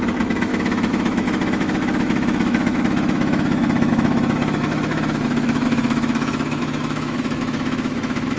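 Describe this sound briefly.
2009 Yamaha DT50's 50cc two-stroke engine idling steadily as it warms up cold, through a derestricted exhaust pipe.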